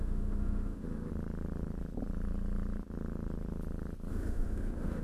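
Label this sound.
cat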